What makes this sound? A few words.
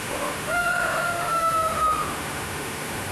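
rooster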